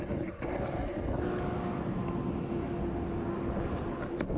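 Stunt scooter wheels rolling over wet tarmac: a steady rumbling hiss with a constant hum, and a couple of sharp clicks about four seconds in.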